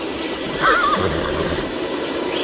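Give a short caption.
Cattle mooing: three long moos.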